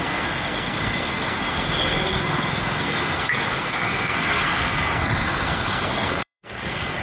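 Road traffic noise: a steady hum of passing cars, with a short sharp high-pitched blip about three seconds in. The sound cuts out for a moment near the end.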